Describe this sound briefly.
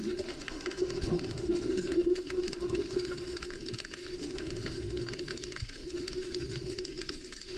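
Muffled underwater water noise from a submerged action camera: a continuous swishing and gurgling wash with a steady low hum underneath.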